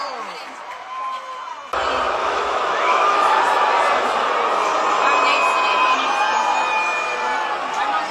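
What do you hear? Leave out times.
Live wrestling arena crowd shouting and cheering.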